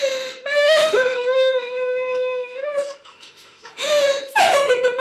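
A person crying and laughing at once without words: broken whimpering sobs, then a long high whining wail held for about two seconds, then more choked, laughing sobs near the end.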